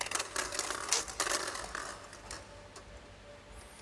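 Plastic draw balls clicking and clattering against each other and the glass bowl as a hand stirs them and picks one out. A rapid run of clicks fills the first two seconds or so, then thins out and grows fainter.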